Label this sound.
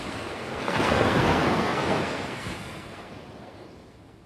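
ocean waves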